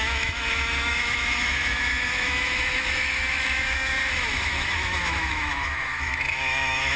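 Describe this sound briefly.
Onboard sound of a racing kart's engine at full throttle, its pitch climbing steadily along the straights and falling off sharply under braking for the corners, again and again over the lap. A steady low rumble runs underneath.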